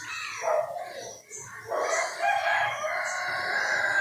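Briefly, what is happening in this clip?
A rooster crowing.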